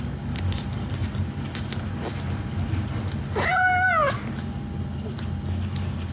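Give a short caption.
Kitten crying with high meows while it eats dry kibble.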